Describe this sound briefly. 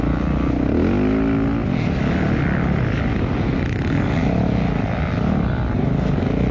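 Several motocross dirt bikes racing, their engines running hard and revving up and down.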